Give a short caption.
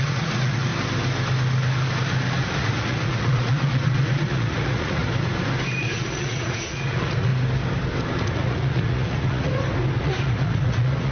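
EMD SD-series diesel-electric freight locomotives working past at close range: a steady low engine drone over the rolling noise of wheels on rail.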